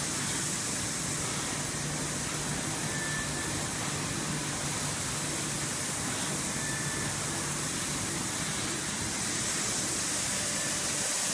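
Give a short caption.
Plastic film recycling machinery running: a loud, steady rushing noise from the agglomerator's high-speed rotor churning shredded film, growing gradually louder.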